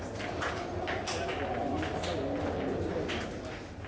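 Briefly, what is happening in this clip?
Crowd of footballers in a tunnel: many overlapping voices talking and calling out, with frequent sharp clicks and knocks throughout and a steady low hum underneath.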